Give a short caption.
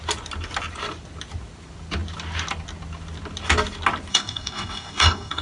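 Irregular small clicks and taps of fingers handling the parts of an opened NAD 602 cassette deck's tape mechanism while lining it up.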